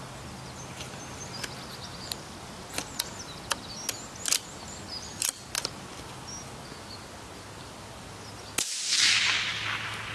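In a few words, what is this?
rifle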